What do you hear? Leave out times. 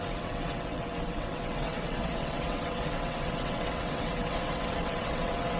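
XCMG QY25K5A truck crane's diesel engine and hydraulics running steadily, a continuous drone with a few held whining tones.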